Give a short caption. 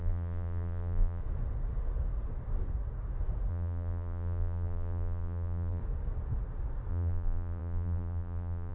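Car with loud exhaust pipes running, a deep steady rumble.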